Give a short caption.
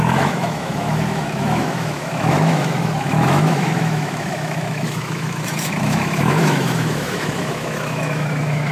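Turbocharged Toyota Hilux's engine working hard off-road, a steady drone broken by about ten short, loud bursts of revving.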